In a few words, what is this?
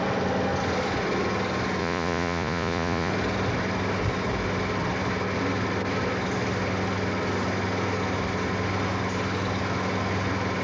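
film projector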